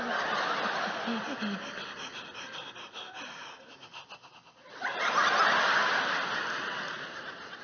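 Audience laughing: a wave of laughter that fades away by about three and a half seconds in, then a second, louder wave about four and a half seconds in.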